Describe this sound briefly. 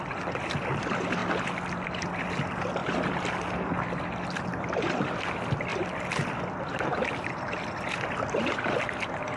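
Paddle strokes splashing and dripping beside an inflatable kayak, with wind on the microphone.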